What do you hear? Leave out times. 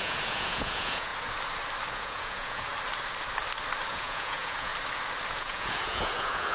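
Steady rushing noise of heavy rain and vehicles driving through floodwater on a flooded road, tyres throwing up spray.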